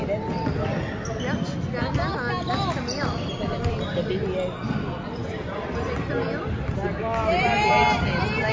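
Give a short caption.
A basketball bouncing on a hardwood gym floor during play, with voices echoing around the hall.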